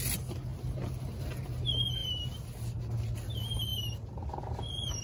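Wood duck squeal calls, three wavering high squeals about a second and a half apart, over a low steady rumble.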